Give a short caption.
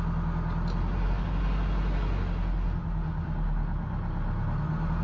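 Boat's inboard diesel engine running under way, heard from the wheelhouse; its speed rises and falls several times as the throttle lever is worked.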